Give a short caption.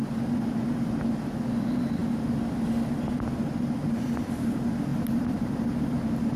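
Cabin noise of a Class 710 electric multiple unit under way: a steady hum over the running rumble.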